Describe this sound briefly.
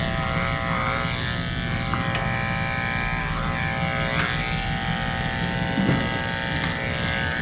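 Electric dog grooming clippers running with a steady buzz, shaving off a puppy's severely matted coat.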